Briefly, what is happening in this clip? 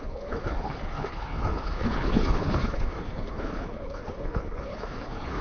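Alta Redshift MXR electric dirt bike ridden over a tight, rocky trail: a steady rush of riding noise broken by many knocks and clatters from the tyres and chassis striking rocks, louder in surges a few times.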